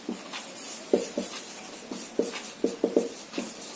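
Marker pen writing on a whiteboard: a faint, irregular run of short strokes as a word is written out.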